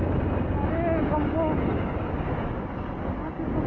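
Steady rush of wind on the microphone with a motorcycle's engine and tyre noise underneath, easing slightly as the bike slows. A faint voice comes through briefly about a second in.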